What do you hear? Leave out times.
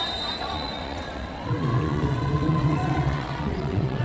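Volleyball rally on an indoor court: the ball struck with a few sharp hits, players calling out, and many spectators talking in the large hall.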